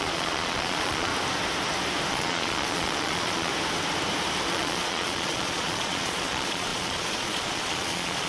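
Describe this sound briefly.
Heavy tropical downpour: rain falling hard and steadily on banana leaves and trees, a dense, even rush with no let-up.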